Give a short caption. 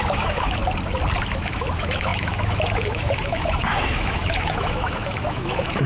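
River current flowing and trickling close by, with scattered small splashes and clicks.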